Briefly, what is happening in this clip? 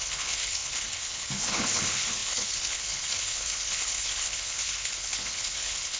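Fried rice with salted mustard greens stir-frying in a frying pan: a steady sizzle, with a metal spatula repeatedly scraping and knocking against the pan as the rice is tossed.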